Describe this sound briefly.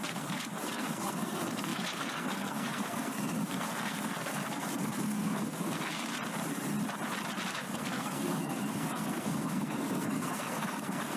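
Firefighting helicopter hovering close and low, its rotor and engines running loud and steady, with a faint high turbine whine above the rotor noise and rotor downwash buffeting the microphone.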